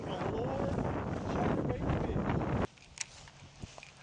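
Wind buffeting the microphone in a loud rumble, with faint voices under it. It cuts off abruptly near the end, leaving a quieter stretch with a couple of light clicks.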